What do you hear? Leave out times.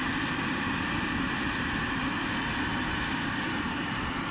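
Turbine-powered Vario MD600N model helicopter running: a steady turbine whine over rotor noise.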